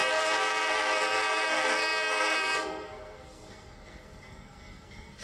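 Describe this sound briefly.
Low rumble of approaching EMD FP7 diesel locomotives.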